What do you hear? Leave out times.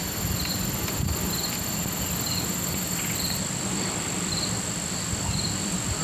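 Insects chirping.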